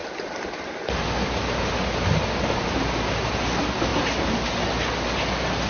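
Steady rain falling, with scattered drops ticking; it turns suddenly louder about half a second in.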